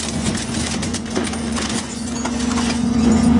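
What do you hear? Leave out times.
Taurus 1100-ton hydraulic shear baler cutting a load of steel rebar: steady hum of the hydraulic power unit, with many sharp metallic cracks and clicks as the blade bends and shears the bars.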